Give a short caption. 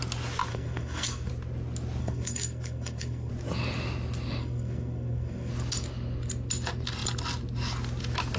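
Scattered clicks, knocks and rustles of shotguns being handled and shifted in and out of a padded soft gun case, over a steady low hum.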